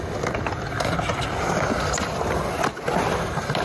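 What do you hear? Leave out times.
Skateboards rolling on concrete, with many sharp clacks and slaps of boards hitting the ground scattered throughout.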